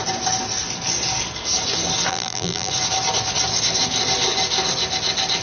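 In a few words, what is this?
sandpaper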